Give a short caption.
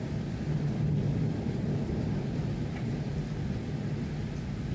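Steady rain during a thunderstorm.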